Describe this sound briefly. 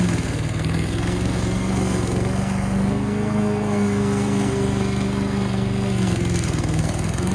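Masport Contractor walk-behind petrol lawn mower running at full throttle while cutting long, overgrown grass.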